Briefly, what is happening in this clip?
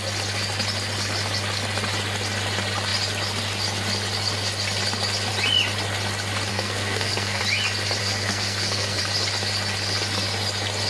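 Steady hiss of moving water over a low steady hum.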